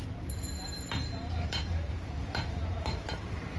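Butcher's knife chopping goat meat on a wooden chopping block: six or seven sharp knocks at irregular intervals, about one every half second to a second.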